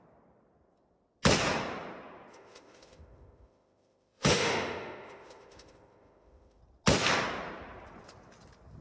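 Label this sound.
rifle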